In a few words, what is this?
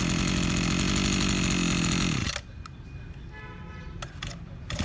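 brush cutter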